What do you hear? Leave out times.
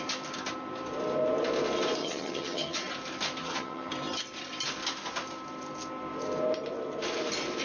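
Coins clinking and clattering as they drop onto and shift across the playfield of an arcade coin pusher machine: many irregular metallic clicks over a steady hum of held tones from the arcade.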